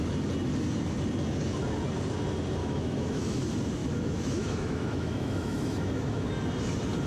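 Many motorcycle engines running together at idle in a packed group of bikes, a loud, steady sound without pauses.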